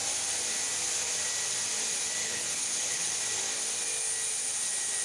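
Laser cutting machine running: a steady hiss with a high whine. Near the end it shuts off and the whine winds down.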